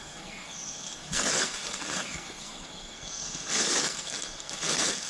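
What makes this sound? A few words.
swish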